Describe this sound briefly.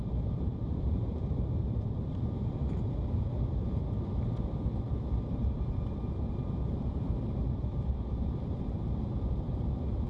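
Steady cabin noise of an Embraer E175 airliner on final approach: a constant low rush of airflow and its CF34 turbofan engines, with a faint steady whine above it.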